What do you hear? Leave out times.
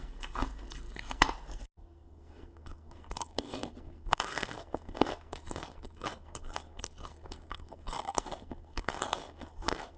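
Close-miked eating.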